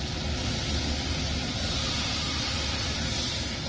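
Green beans and meatballs sizzling in a hot stainless-steel wok while being stirred: a steady hiss over a low hum, easing a little near the end.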